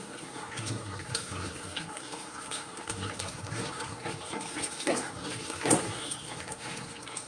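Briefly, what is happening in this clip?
Wooden spatula stirring thick chicken curry in a clay pot: wet sloshing and squelching of the gravy.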